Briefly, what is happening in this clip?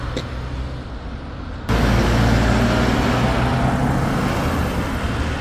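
Road traffic.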